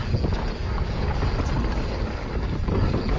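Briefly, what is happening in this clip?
Mountain bike descending a dirt trail: tyres rolling over dirt, roots and rocks with a steady rumble, and the bike rattling and knocking over the bumps.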